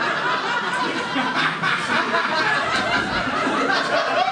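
Live audience laughing and chuckling, many voices overlapping.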